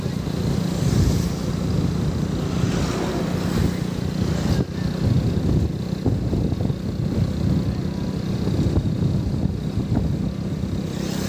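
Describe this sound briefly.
Steady engine drone and road noise of a motor vehicle travelling along a country road.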